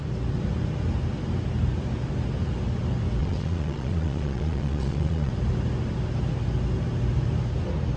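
Steady low background rumble with no distinct sounds from the exercise.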